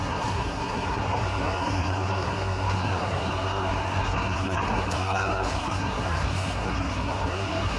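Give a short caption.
Steady running noise of a 1980s passenger train heard from inside the carriage, with a constant low hum beneath it.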